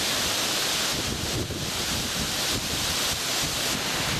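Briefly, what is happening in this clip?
Strong gusting wind blowing across the microphone: a loud, steady rush of noise.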